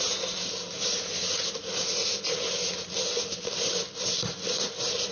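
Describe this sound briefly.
A rolled diamond-painting canvas and its clear plastic film being handled, crinkling and rustling, with a few sharper crackles and taps.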